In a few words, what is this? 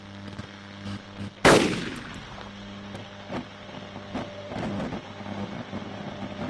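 gunshot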